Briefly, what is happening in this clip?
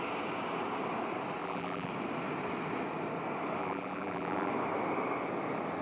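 Boeing 747-8's four GEnx-2B jet engines running as it rolls along the runway after landing: a steady rush of noise with a high, even whine.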